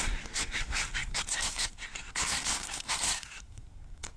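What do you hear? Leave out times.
Ferro rod struck against its striker over a birch-bark tinder bundle, about five long scraping strokes, throwing sparks until the damp bark catches.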